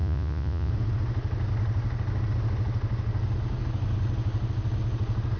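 ATV engine idling steadily.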